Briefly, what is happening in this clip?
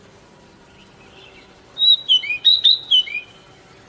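Caged magpie-robin singing.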